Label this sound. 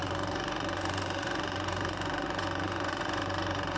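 machine hum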